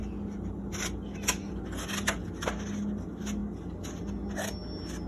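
Small child's scissors snipping through construction paper in short, separate cuts, about seven spread unevenly over a few seconds.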